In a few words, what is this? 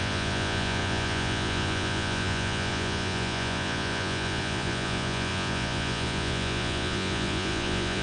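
truck engine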